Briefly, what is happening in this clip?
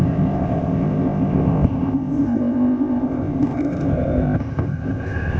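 Nishitetsu 9000 series electric train heard from the driver's cab, pulling away and gathering speed: a steady rumble of running noise.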